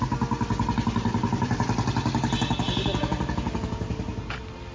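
A passing motorbike's engine running with a rapid, even putter. It grows louder to a peak about two seconds in, then fades away.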